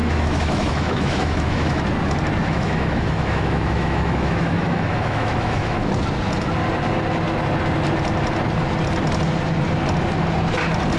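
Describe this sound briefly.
Scania L94UB single-decker bus's diesel engine running under way, heard from inside the saloon. The low engine note swells and eases several times as the bus pulls and backs off, with a few short knocks and rattles.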